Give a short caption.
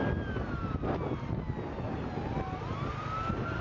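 A siren wailing in a slow repeating cycle.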